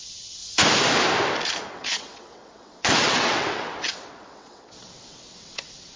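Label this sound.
shotgun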